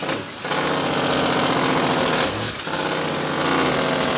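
Heavy truck's diesel engine pulling under load, heard from inside the cab. It drops off briefly near the start and again about halfway through, as between gear changes.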